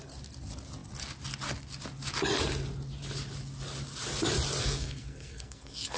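Leafy wild greens rustling and tearing as they are picked by hand, with two sharper snatches about two and a half and four and a half seconds in.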